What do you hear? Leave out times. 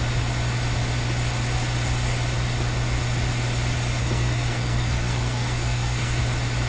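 Hot air rework station running steadily, its nozzle blowing a stream of hot air with a constant low hum while it reflows the solder under a replacement Tristar charging chip.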